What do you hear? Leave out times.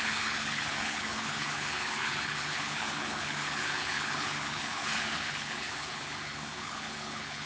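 Ultrahigh-pressure 5-gallon bottle rinsing machine running: a steady hiss of water jets spraying inside the bottle over a low pump hum that drops in and out.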